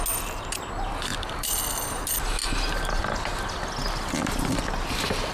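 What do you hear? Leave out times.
Steel roasting spit and its pronged clamps clinking and scraping as they are worked into a whole lamb carcass.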